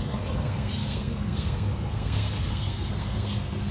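Forest ambience: insects droning steadily with short high bird chirps over it, and a low steady rumble underneath.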